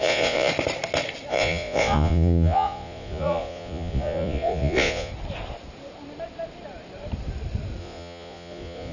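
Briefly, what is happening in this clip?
Paintball play: groups of sharp pops and snaps with rustling movement.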